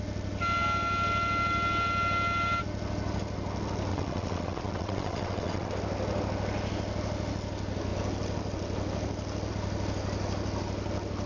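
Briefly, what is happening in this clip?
Ride-on 1/8-scale SOO Line F7A model diesel locomotive running with a steady engine hum.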